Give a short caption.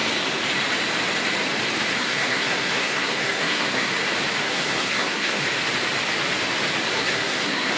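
LČCH 2 hop-picking machine running at work: a loud, steady mechanical rushing din with a constant high whine over it, as hop bines pass through and picked cones and leaves ride the conveyors.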